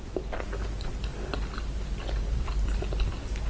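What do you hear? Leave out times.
A person chewing a mouthful of mutton curry and rice, with scattered wet mouth clicks and smacks over a low steady hum.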